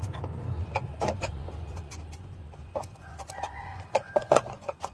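Sharp clacks and knocks of a hand-lever cutting press worked on a rod, several in quick succession near the end, over a low motor hum that fades after about two seconds. A few short squeaky calls sound among the clacks.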